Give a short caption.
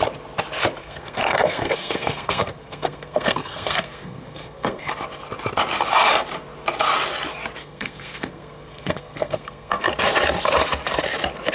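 Long fingernails tapping and scratching on a cardboard tarot card box as it is handled and turned.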